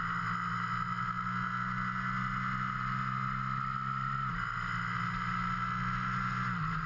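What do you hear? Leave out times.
Steady engine drone and rushing road and wind noise from a moving vehicle at cruising speed, as picked up by an action camera riding on it.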